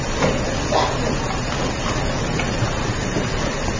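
Steady background hiss of a classroom lecture recording, with two faint brief sounds about half a second and a second in.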